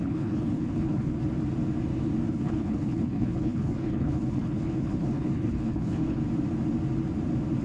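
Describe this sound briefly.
Steady low rumble inside the cabin of a Boeing 777-300ER airliner during its descent: engine and airflow noise, even in level throughout.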